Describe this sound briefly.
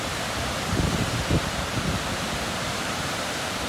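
Steady rushing roar of Steelhead Falls, a wide waterfall pouring into a churning plunge pool.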